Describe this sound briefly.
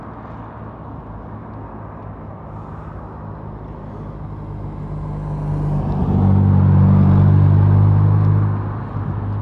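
Road traffic with a steady engine hum.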